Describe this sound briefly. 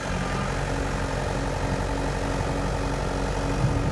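Caterpillar 906H compact wheel loader's diesel engine running as the machine drives.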